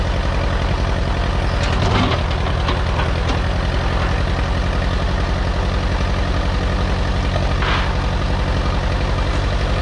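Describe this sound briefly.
Allis-Chalmers WD tractor engine running, rough and poorly: the owner wants the engine replaced.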